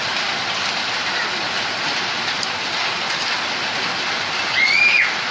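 Heavy rain falling steadily on a street, a continuous even hiss of rain and running water. About four and a half seconds in, a brief high-pitched call rises over it.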